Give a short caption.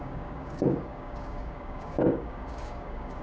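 Three sharp knocks over a faint steady electrical hum.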